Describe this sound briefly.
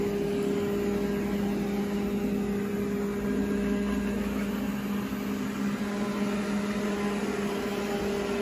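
Roborock S5 robot vacuum running.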